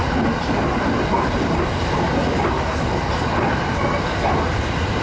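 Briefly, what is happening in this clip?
Electric commuter train running along the line, heard from inside the car: a steady rumble of wheels on rails and running gear.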